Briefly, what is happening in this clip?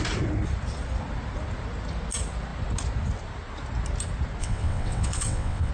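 Sharp clicks and knocks at irregular spacing, about a dozen, over a steady low rumble.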